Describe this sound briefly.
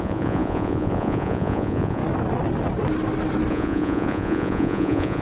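Evinrude outboard motor running at speed as the boat planes, with wind buffeting the microphone and water rushing along the hull.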